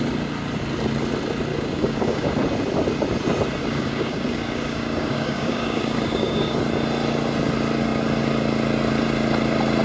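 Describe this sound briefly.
Tracmaster 740 two-wheel tractor engine running steadily while its 75 cm power harrow works the soil.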